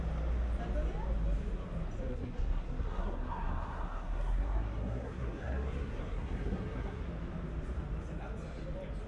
berlin: kottbusser tor - the city, the country & me: balcony nearby café kotti
night ambience
the city, the country & me: may 16, 2013